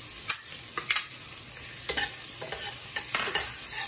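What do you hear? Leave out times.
Chopped red onions sizzling in hot sesame oil in a stainless steel pot while a spatula stirs them. The spatula makes frequent, irregular light clicks and scrapes against the pot.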